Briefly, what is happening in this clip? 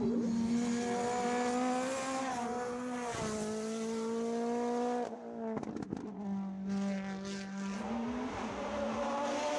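Hill-climb race car engines at full throttle, one run after another, each revving up and dropping sharply at every gear change as the cars accelerate past.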